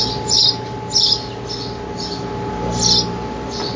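A bird chirping repeatedly in short, high chirps, about one every half second, over a steady hum.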